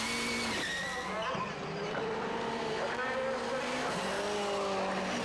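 Rallycross racing cars' engines running hard at race revs as they go through a corner, the engine notes rising and falling with throttle and gear changes.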